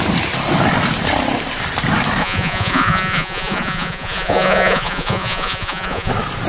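Mountain gorillas feeding in bamboo: a run of sharp snaps and cracks from the stems, mixed with short, low animal grunts.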